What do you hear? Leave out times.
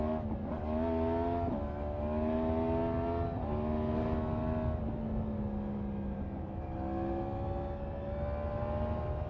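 Yamaha MT-10's crossplane inline-four and stock exhaust pulling on the road, with wind rush. The revs fall.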